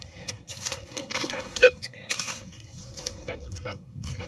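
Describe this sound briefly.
Dry corn stubble crunching and snapping underfoot as someone walks through a harvested cornfield: irregular crunches throughout, over a low steady rumble.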